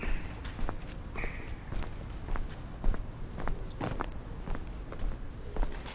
Sound effects > Human sounds and actions
Walking in city - 250607 06h03ish Albi Rue Timbal
Subject : Date YMD : 2025 06 07 (Saturday). Early morning. Time = Location : Albi 81000 Taarn Occitanie France. Hardware : Tascam FR-AV2, Rode NT5 with WS8 windshield. Had a pouch with the recorder, cables up my sleeve and mic in hand. Weather : Grey sky. Little to no wind, comfy temperature. Processing : Trimmed in Audacity. Other edits like filter, denoise etc… In the sound’s metadata. Notes : An early morning sound exploration trip. I heard a traffic light button a few days earlier and wanted to record it in a calmer environment.
2025, 81000, Albi, City, Early, Early-morning, footsteps, France, FR-AV2, hand-held, handheld, Mono, morning, NT5, Occitanie, Outdoor, Rode, Saturday, Single-mic-mono, Tarn, Tascam, urbain, walk, Walking, Wind-cover, WS8